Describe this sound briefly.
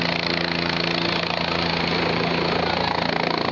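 Helicopter running on the ground with its main rotor turning, a steady engine and rotor noise with a high whine held throughout.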